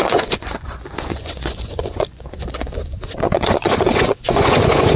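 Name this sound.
sewing machine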